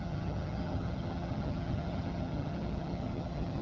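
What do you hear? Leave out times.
JCB 3DX backhoe loader's four-cylinder diesel engine running under load while the front bucket pushes and carries soil.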